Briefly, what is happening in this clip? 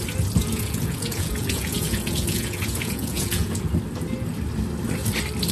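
Kitchen tap running into a sink while ears of corn are rinsed under it, the water splashing off them.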